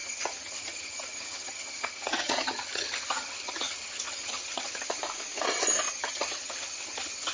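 Dry leaf litter and twigs crackling and rustling underfoot, in two short clusters about two and a half seconds in and again about five and a half seconds in, with small scattered ticks between, over a steady high-pitched drone.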